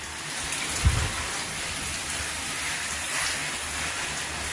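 Handheld shower spray falling on areca palm fronds: a steady hiss of water on leaves, with a brief low thump about a second in.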